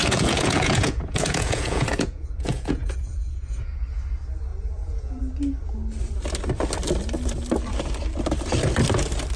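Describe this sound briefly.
Crinkly rustling and clicking of cat food packaging being handled: a bag of dry cat food and a box of plastic treat pouches. It comes in two spells.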